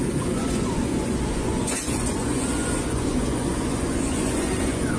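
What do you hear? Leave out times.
Automated flatbread dough sheeting machine running: rollers and conveyors give a steady mechanical drone.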